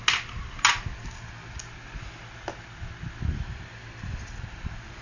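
Handling noise from a phone being moved about: an uneven low rumble, with two sharp clicks about half a second and half a second in and a couple of fainter ticks after.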